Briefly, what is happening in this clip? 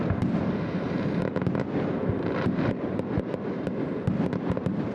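Fireworks display in full swing: dense, continuous bangs and crackles of bursting shells.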